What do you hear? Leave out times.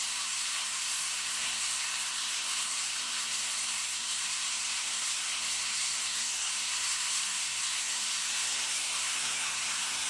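Cordless HART 20V impact driver hammering steadily without a break, driving a 6-inch, 1/2-inch lag screw into a log. The tool is struggling: it lacks the power to sink a 6-inch lag screw, and the screw stalls short of seating.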